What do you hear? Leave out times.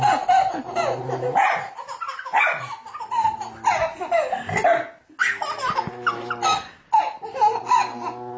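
A baby laughing in repeated belly laughs, with a small dog barking at her now and then.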